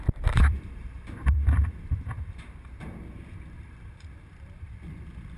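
A few sharp knocks and low buffeting thumps on the microphone in the first two seconds, then the steady low hum of a sportfishing boat drifting, with light wind.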